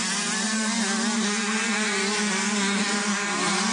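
Pack of 125cc youth grasstrack motorcycles racing past at high revs. Their engines blend into a steady, loud drone with wavering pitches above it.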